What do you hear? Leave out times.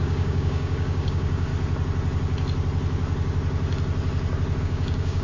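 A steady low engine-like drone with a fast, even pulse.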